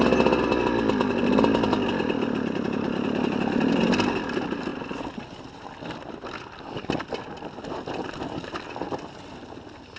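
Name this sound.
dirt bike engine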